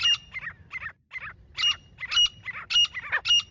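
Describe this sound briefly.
Grey francolin calling.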